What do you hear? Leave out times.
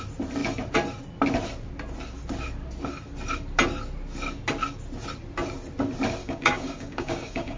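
Wooden spatula scraping and stirring dry split moong dal around a pan as the lentils dry-roast, in a run of irregular scraping strokes.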